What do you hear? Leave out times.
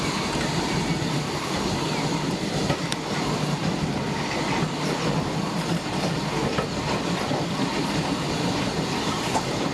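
Steam-hauled train running along the rails: a steady rumble of wheels on track with occasional clicks.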